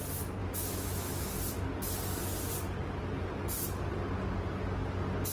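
Gravity-feed spray gun hissing as it sprays paint, starting and stopping several times as the trigger is pulled and released for each pass, over a steady low hum.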